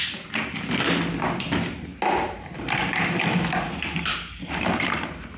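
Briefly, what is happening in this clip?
Plastic bucket of a ride-on toy excavator scraping and knocking on a tiled floor and against plastic building blocks, in irregular bursts with short pauses between them.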